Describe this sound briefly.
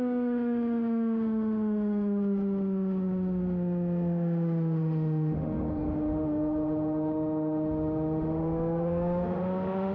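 Sport motorcycle engine at track speed, its pitch falling as it slows and rising as it accelerates, with brief breaks in the note at gear changes several times. Wind rushes over the microphone.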